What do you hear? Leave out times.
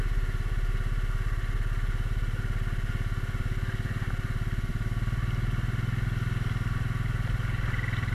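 Honda Rubicon 520 ATV's single-cylinder engine running steadily while the quad wades through a creek.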